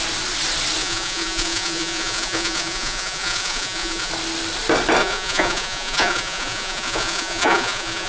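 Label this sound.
frying pan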